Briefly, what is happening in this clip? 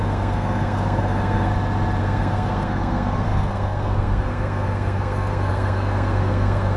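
Grain truck's engine running steadily at idle just after being started.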